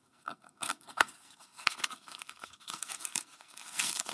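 Brown paper wrapping being torn and peeled away by hand, crinkling in irregular bursts.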